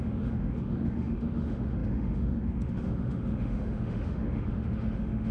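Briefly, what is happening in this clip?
Steady road and engine rumble inside a moving car's cabin.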